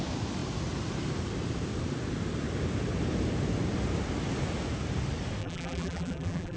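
Ocean surf breaking and washing in foam over a pebble beach and rocks: a steady, loud rush of whitewater.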